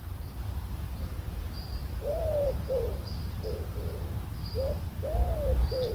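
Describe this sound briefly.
A pigeon cooing: two phrases of soft hoots, each rising and falling.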